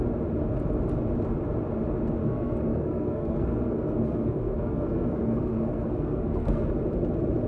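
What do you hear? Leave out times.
Car cruising on an expressway, heard from inside the cabin: a steady low rumble of tyre and engine noise with a constant hum underneath.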